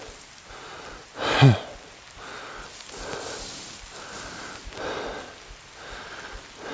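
A runner breathing hard right after a 2-mile run, catching his breath in quick, even breaths, with one louder voiced sigh that drops in pitch about one and a half seconds in.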